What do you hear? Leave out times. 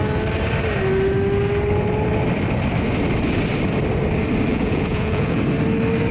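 Sport motorcycle's engine running under way, its pitch sinking as the throttle comes off and climbing again as it pulls.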